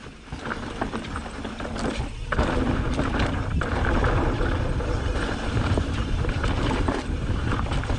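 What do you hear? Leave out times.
Mountain bike descending a dry dirt trail at speed: wind rushing over the camera microphone with the tyres rolling and rattling over dirt and rocks.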